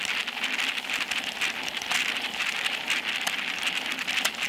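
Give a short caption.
Specialized Epic Pro mountain bike descending fast on dirt singletrack: a steady hiss of tyres rolling over dirt, broken by frequent sharp clicks and rattles as the bike goes over bumps.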